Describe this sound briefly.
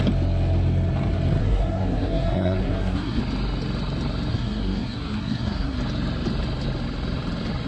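Small outboard motor on an inflatable dinghy running steadily under way.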